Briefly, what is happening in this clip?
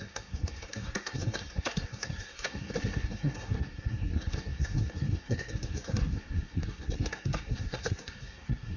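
Rapid, continuous typing on a computer keyboard: a dense run of key clicks with only brief pauses.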